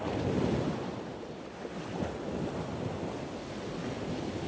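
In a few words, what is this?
wind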